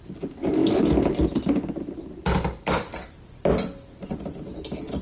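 Glass soda bottles and a plastic funnel being handled on a stone countertop: a stretch of soft handling noise, then three sharp glass knocks as a bottle is set down, the last the loudest.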